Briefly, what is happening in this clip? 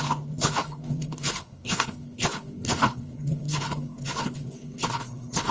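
Kitchen knife slicing spring onions on a wooden cutting board.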